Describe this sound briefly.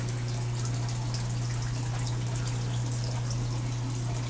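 Aquarium filter running: water splashing and trickling steadily back into the tank over a constant low hum.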